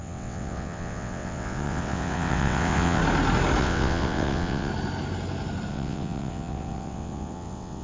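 SUV driving past on a dirt road, its engine and tyres on the gravel growing louder as it nears, loudest about two and a half to three and a half seconds in, then fading as it pulls away.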